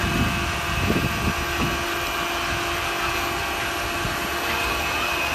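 Chair-swing tower ride running: a steady mechanical hum with a held tone that fades out about three seconds in.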